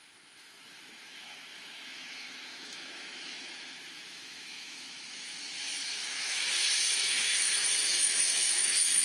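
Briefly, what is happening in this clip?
Lockheed P-3B Orion airborne-early-warning aircraft's four Allison T56 turboprops passing low overhead on landing approach.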